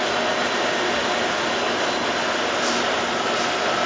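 Summit 36DC heavy-duty engine lathe, driven by a 35 hp DC motor, running at a steady speed: an even hum and hiss with a faint steady whine.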